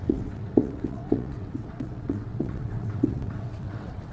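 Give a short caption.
Marker pen writing on a whiteboard.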